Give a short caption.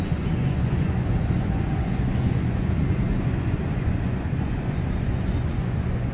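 Steady low outdoor rumble with a fainter hiss above it, even and unbroken.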